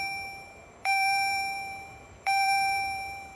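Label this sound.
level crossing bell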